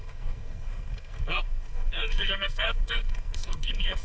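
Mountain bike rolling down a dirt trail with wind rumbling on the camera microphone. About one and a half seconds in, a person's voice calls out briefly, with no words made out, for a second or two.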